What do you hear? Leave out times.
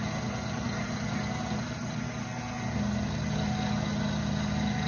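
Milling machine running steadily while an end mill climb-mills across the face of an aluminium block, a continuous motor and spindle hum with steady tones.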